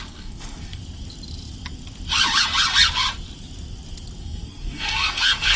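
Fishing reel buzzing in three bursts of about a second each, a couple of seconds apart, while a hooked catfish is fought on a heavily bent rod. A low steady rumble runs underneath.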